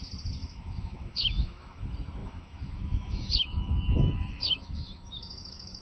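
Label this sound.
bird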